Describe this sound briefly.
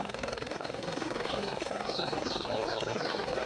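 Fast chopping whir like a helicopter's rotor.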